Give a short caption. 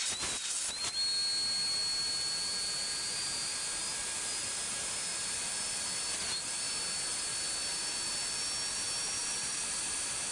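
Shop vacuum running in blow mode, pushing air through a hose adapter into an inflatable pontoon's air bladder: a loud, steady rush of air with a high motor whine that slowly rises in pitch.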